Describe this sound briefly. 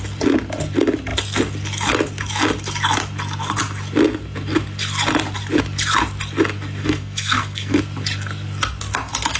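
Hard frozen ice pop bitten and crunched between the teeth close to the microphone.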